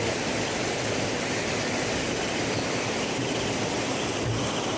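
Steady rushing of a shallow stream running over rocks, with one short low thump about four and a half seconds in.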